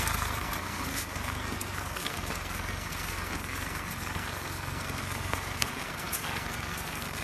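Horse walking on grass, its hoof steps faint, over a steady low hum.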